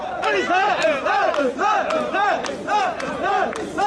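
Mikoshi bearers chanting together: a group of men shouting short calls in unison in a quick, steady rhythm, a little over two calls a second, with a few sharp clicks among them.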